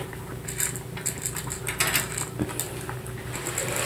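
Toy poodle eating from a plastic bowl: faint, scattered clicks and crunches of food and the bowl as it eats.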